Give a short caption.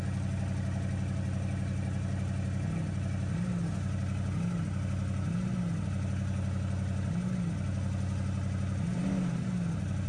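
Porsche Cayenne Turbo S E-Hybrid's 4.0-litre twin-turbo V8 running on a cold start, heard from inside the cabin: a steady idle.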